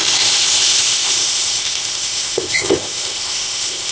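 Strips of green pepper sizzling in hot oil in a frying pan, a steady hiss, with a couple of light knocks a little under three seconds in.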